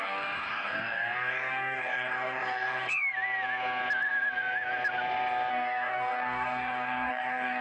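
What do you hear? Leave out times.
Weed-wacker gas engine driving a 48-inch RC boat, running at high revs as the boat speeds across the water.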